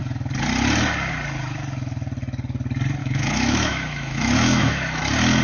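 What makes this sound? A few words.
ATV engine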